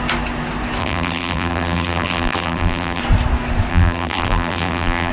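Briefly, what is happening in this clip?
Packaging being handled as a small white box is opened and its plastic and paper wrapping pulled off and unfolded: a few scattered sharp clicks and taps.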